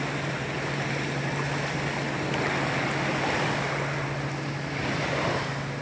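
Small sea waves washing and lapping at the sandy shore, a steady wash of water noise, with a steady low hum underneath.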